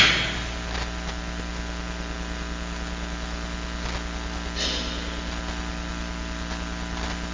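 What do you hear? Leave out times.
Steady electrical mains hum.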